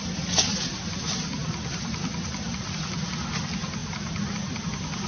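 An engine running steadily, heard as a low, even rumble, with one sharp click about two-thirds of half a second in.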